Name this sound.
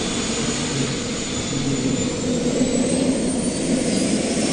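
jet turbine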